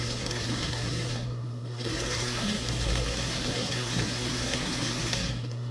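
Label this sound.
sewing machine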